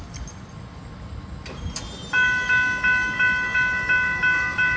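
Railroad grade-crossing bell starts ringing about two seconds in, about three strikes a second, over a low rumble.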